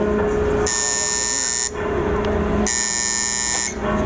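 Warning buzzer of the JS Hyūga's forward aircraft elevator sounding while the elevator moves: one-second buzzes repeating about every two seconds, over a steady low hum.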